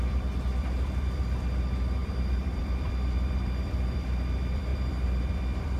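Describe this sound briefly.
Dennis Dart single-deck bus on the move, heard from inside the passenger saloon: a steady low engine drone with road noise and a faint steady whine, and a few faint clicks.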